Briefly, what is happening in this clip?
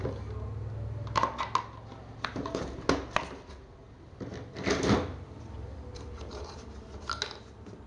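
A table fan's plastic motor housing covers being handled and fitted around its electric motor: irregular clicks, taps and knocks of plastic against plastic and metal.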